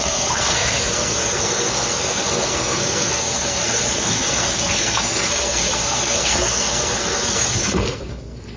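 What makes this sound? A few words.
water tap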